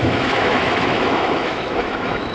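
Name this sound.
dog splash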